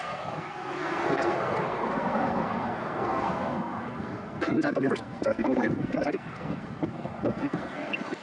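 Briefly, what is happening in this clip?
Outdoor roadside background of vehicle noise.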